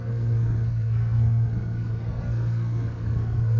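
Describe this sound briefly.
A small tour boat's engine running at a steady pitch, a constant low hum with steady overtones, as the boat cruises along.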